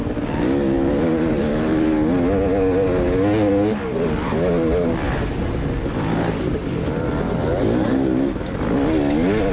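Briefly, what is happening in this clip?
Dirt bike engine revving up and down repeatedly while riding a rough off-road trail, over a constant heavy low rumble.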